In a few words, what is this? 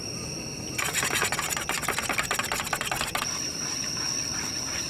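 chopsticks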